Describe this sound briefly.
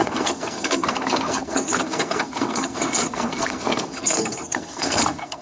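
Tractor three-point hitch being worked while a plough is attached.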